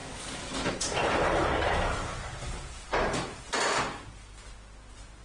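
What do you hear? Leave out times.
A door being closed.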